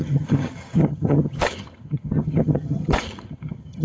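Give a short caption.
Gunshots: four loud sharp cracks at irregular intervals.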